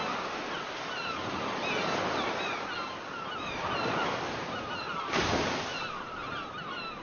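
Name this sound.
ocean waves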